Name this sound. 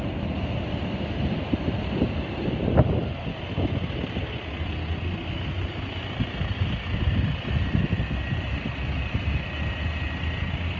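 garbage truck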